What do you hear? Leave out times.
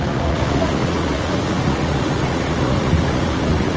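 Steady outdoor noise, a mix of hiss and low rumble, with a few brief knocks from handling the camera.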